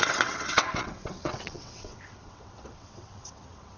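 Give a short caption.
A camera tripod being handled and adjusted: a few light clicks.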